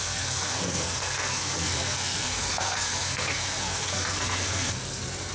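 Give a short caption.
Ground tomato paste dropped into hot tempering oil in a metal kadai, sizzling loudly.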